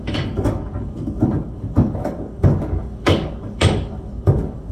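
Pestle pounding black peppercorns in a mortar: a series of sharp knocks, about two a second, unevenly spaced.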